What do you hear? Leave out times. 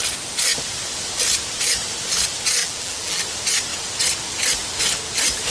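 Hand bow saw cutting through a fallen tree branch: a few tentative scrapes to start the kerf.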